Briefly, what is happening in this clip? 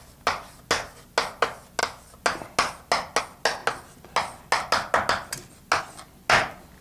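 Chalk writing on a blackboard.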